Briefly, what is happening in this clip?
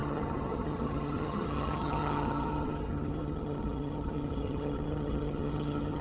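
Steady low rumble with a constant hum, as of a parked car idling, heard from inside its cabin.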